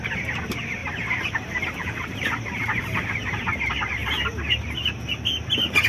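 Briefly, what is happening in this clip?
A flock of 21-day-old broiler chicks cheeping continuously, many short high peeps overlapping into a steady chatter.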